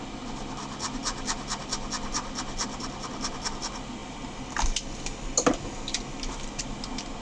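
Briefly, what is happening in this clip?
Metallic POSCA paint marker scribbling back and forth on sketchbook paper: quick, even scratching strokes in several runs, with a few separate sharp taps in between.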